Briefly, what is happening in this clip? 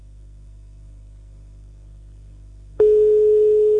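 Telephone keypad tones being dialled, over a faint steady hum.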